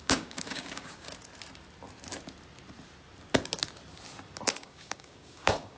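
Plastic mailer wrapping and packing tape on a cardboard parcel being pierced and torn open with a small knife, crinkling and crackling with about five sharp cracks.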